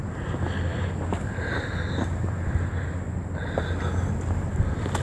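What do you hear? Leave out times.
A person walking on wet asphalt.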